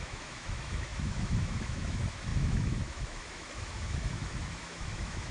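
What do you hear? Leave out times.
Steady rushing of flowing creek water.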